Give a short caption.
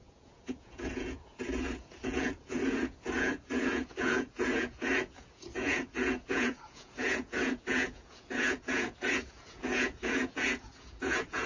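Bronze cone of a Yanmar SD50 saildrive cone clutch being lapped by hand against its mating cone with grinding paste.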